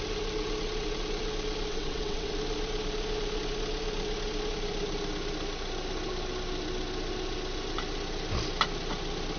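Hyundai Elantra petrol engine idling steadily with its A/C compressor engaged and running as refrigerant is charged in: the compressor has cut in, a sign that the system is working after its control valve was replaced. A light click about eight and a half seconds in.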